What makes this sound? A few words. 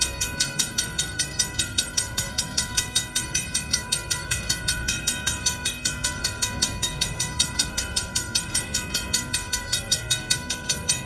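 crossing bell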